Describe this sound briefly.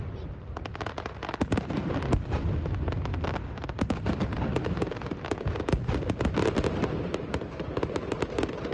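Aerial fireworks display going off continuously.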